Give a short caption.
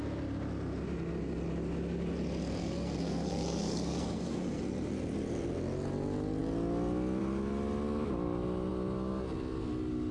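Ducati Monster motorcycle's L-twin engine running under way.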